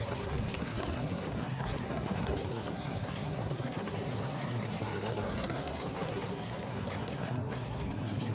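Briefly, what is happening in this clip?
Steady rain patter with a low hum underneath.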